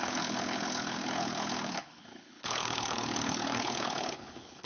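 Cordless impact driver running in three spells, backing out the rear-seat mounting nuts, with a short stop about two seconds in and another just past four seconds.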